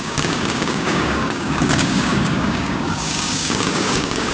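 Fireworks display going off in a continuous barrage: many sharp cracks and bangs from bursting shells over a steady dense rumble.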